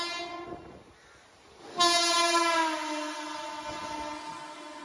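A Mumbai suburban local electric train sounds its horn twice as it passes along the platform at speed. The first blast cuts off about a second in. The second starts about two seconds in, drops a little in pitch as the train goes by, and fades away.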